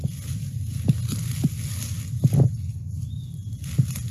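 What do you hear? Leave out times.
Rustling and footsteps through dense leafy undergrowth over a steady low rumble on the microphone.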